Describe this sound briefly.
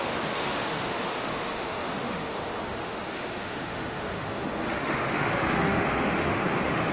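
Ocean surf breaking on a sandy beach: a steady rush of waves that swells louder several times as waves come in.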